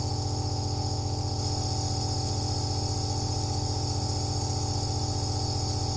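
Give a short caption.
Compressor nebulizer running steadily while in use: a continuous motor hum with several steady tones under a high, airy hiss of mist leaving the mask.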